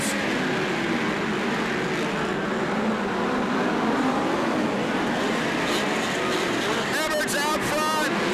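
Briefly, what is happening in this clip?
A pack of dirt-track midget race cars racing at full throttle around a dirt oval. The engines rise and fall in pitch in repeated waves as the cars pass through the turns.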